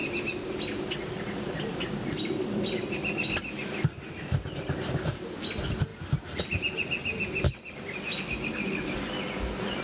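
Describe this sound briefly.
Birds chirping and giving short trilled calls again and again over a steady outdoor noise bed.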